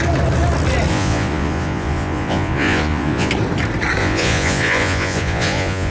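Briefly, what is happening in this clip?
BMX bike tyres rolling on skatepark concrete, with rattles and knocks from the bike.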